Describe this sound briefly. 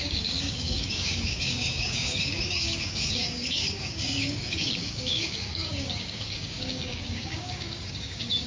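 Dense chirping of insects and birds.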